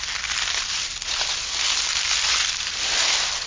river Drava paths, Melje - autumn carpet
dry poplar leaves, steps